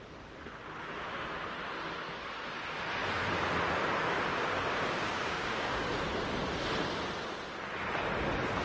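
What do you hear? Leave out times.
Ocean surf: waves breaking and washing in, swelling and ebbing in about four slow surges.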